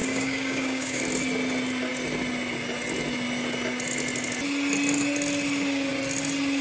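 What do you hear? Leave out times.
Handheld electric mixer running steadily, its twin wire beaters whipping butter-and-sugar cookie dough in a glass bowl.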